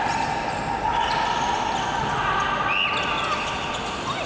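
Basketball being dribbled on a wooden gym court, with scattered thuds and voices echoing around a large indoor arena.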